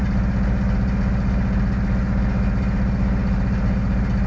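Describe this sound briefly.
A river ferry's engine running steadily under way, a constant low drone, with a steady rushing hiss over it.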